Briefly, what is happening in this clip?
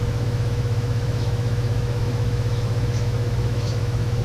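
A steady low hum with a thin steady tone above it.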